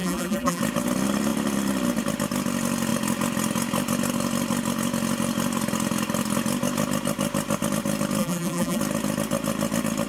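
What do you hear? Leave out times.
1994 Mariner 40 hp two-stroke outboard motor running out of the water on a hose-fed flush attachment.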